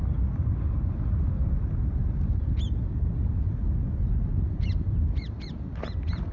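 Birds calling over a steady low rumble: one call about two and a half seconds in, then a quick run of five or six short, arching calls near the end.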